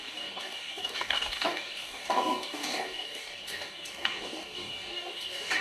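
Several dogs eating from stainless steel bowls: wet chewing and gulping, with the metal bowls now and then clinking and scraping on the tiled floor.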